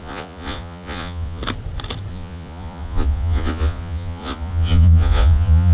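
Close-up crunching as crispy pork cracklings are chewed: a run of short, sharp crunches. From about two and a half seconds in, a low rumble builds and becomes the loudest sound near the end.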